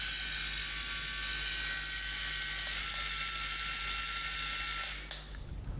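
Cordless electric callus remover (Caresmith Bloom) running freely, its small motor spinning the roller head with a faint, steady whine. Its tone shifts slightly about halfway through, and it switches off about five seconds in.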